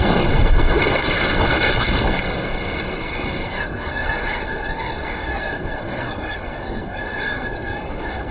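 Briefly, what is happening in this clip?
Water splashing against shoreline rocks.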